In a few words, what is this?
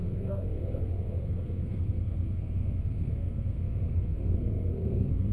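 car engine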